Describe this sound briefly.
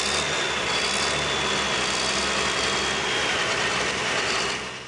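International Harvester 856 pro farm pulling tractor's turbocharged diesel running flat out under full load, its note sinking slowly as the sled drags it down while the roar and a high whine build.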